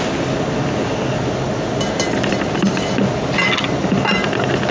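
Steady low room hum, then from about two seconds in a string of short, irregular light clicks and clinks.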